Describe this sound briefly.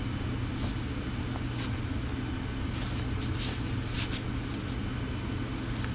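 A 5.25-inch floppy disk sliding in and out of its Tyvek sleeve, giving a few short soft rustles, over a steady low hum.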